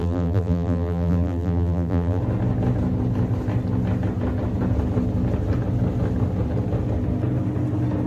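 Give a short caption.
Meat grinder running with a steady low motor hum as it grinds frozen ice-cream bars and their wooden sticks.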